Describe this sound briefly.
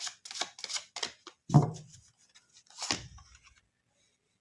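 Tarot cards flicked one after another off the deck.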